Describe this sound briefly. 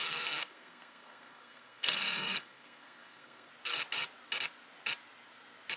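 Camera lens autofocus motor whirring in short bursts picked up by the camera's own microphone as the focus hunts.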